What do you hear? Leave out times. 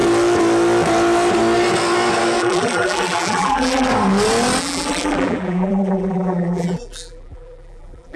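Car doing donuts.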